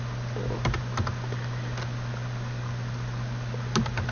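Keys pressed on a computer keyboard while a login is typed in: a couple of separate keystrokes about a second in, then a quick run of several near the end. A steady low hum runs underneath.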